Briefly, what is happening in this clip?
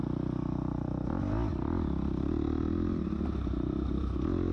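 Enduro dirt bike engine running hard while the bike is ridden, its pitch rising and falling over and over with the throttle.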